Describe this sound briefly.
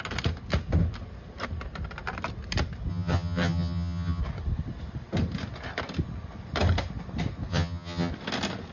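Dense, irregular clicking and clattering from a nail-polish production line: many sharp knocks of small hard parts, with brief ringing tones now and then.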